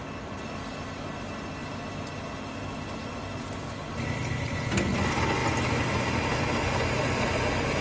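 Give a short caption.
Geared metal lathe running under power while single-point threading an Acme lead screw with flood coolant.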